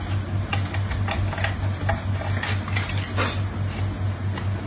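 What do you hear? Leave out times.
A low, steady mechanical hum that pulses at a fast, even rhythm.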